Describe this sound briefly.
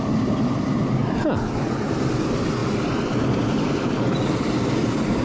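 Steady rush of flowing river water.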